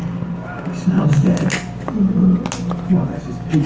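Glossy baseball trading cards that are stuck together being peeled apart by hand, with sharp cracks as they separate, two of them about a second apart in the middle; the sticking comes from the cards' glossy surfaces bonding together.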